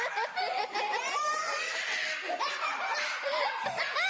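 Several young people laughing and shrieking together, with voices overlapping and a little excited talk mixed in.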